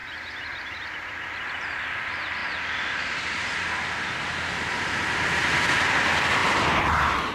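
A car on a country road coming closer, its engine and tyre noise fading in from silence, swelling steadily to a peak about six seconds in, then dropping away.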